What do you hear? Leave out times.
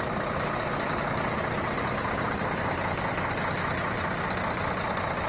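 Diesel engines of several parked Scania trucks, one of them a V8, idling steadily with no revving.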